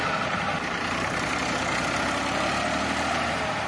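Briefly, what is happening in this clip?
Massey Ferguson 7250 DI tractor's diesel engine running steadily.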